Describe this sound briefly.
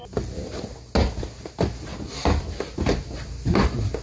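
Footsteps climbing tiled stairs.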